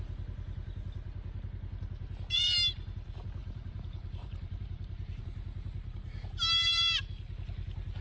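Deer fawn bleating twice, short high-pitched cries about four seconds apart, over a steady low rumble.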